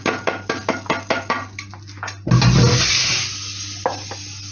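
Quick small knocks and scrapes of a utensil against a pan, then about halfway through a sudden loud rush as the freshly toasted whole spices are tipped into a wooden mortar. The rushing rattle fades out over a second or so.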